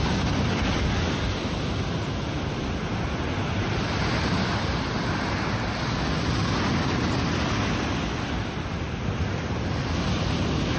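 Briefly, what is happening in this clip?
Surf breaking on a sandy beach: a steady wash of waves that rises and falls gently as they come in, with wind rumbling on the microphone.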